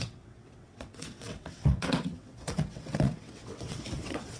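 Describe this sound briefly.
Cardboard box being unpacked: crumpled kraft packing paper rustling and crackling as it is pulled out, with irregular knocks and taps of cardboard and packaged items handled on a table.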